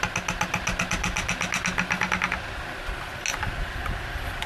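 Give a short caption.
Hand file rasping across the edge of a wooden spoon blank in repeated strokes, each stroke a quick run of gritty clicks, with short pauses between strokes. This is the rough shaping of the scoop's curved sides.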